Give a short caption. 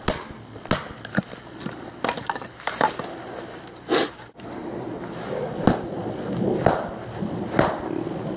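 Cold Steel Trail Hawk tomahawk chopping and splitting small pieces of dead wood.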